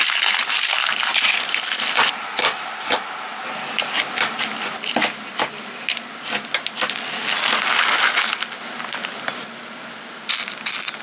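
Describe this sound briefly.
Wire whisk beating cream cheese in a glass bowl: fast metal-on-glass clinking in several long stretches, with quieter pauses between them.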